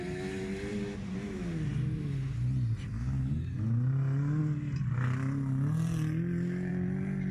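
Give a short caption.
Wreck-race car engines revving hard on a dirt track.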